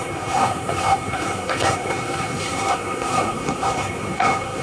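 A spatula scraping lightly against the inside of a paper cup, with two sharp taps, one near the middle and one near the end.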